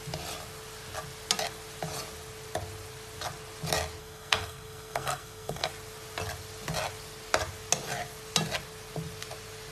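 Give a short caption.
Sliced mushrooms and onions sizzling in a frying pan while a metal slotted spoon stirs them, scraping and knocking against the pan many times at an irregular pace. A steady hum runs underneath.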